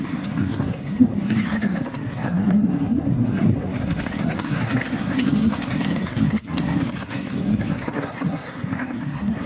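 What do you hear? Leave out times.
Steady wind rushing over the microphone of a mountain bike on a fast downhill run, with the bike rattling and knocking now and then over the rough trail.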